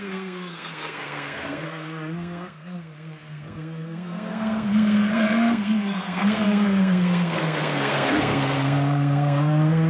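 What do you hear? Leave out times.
Renault Mégane Maxi rally car's naturally aspirated four-cylinder engine at racing revs, its pitch repeatedly climbing and dropping as the car accelerates, shifts and lifts for bends.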